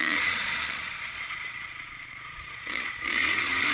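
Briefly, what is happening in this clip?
Honda CRF450 motocross bike's single-cylinder four-stroke engine revving hard and falling off again and again, its pitch climbing through each gear and dropping at each shift or when the throttle is closed. Loud rushing wind noise on the helmet-mounted microphone runs underneath.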